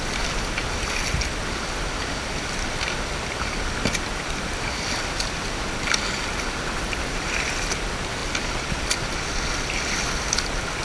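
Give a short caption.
Kayak paddle blades dipping and pulling through choppy seawater, with irregular small splashes and water slapping against the plastic hull of a sit-on-top kayak.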